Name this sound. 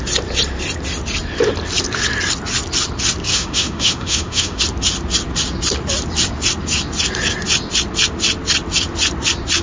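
brush scrubbing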